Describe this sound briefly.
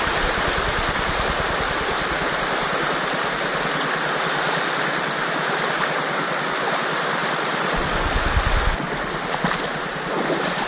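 Steady rushing of flowing stream water.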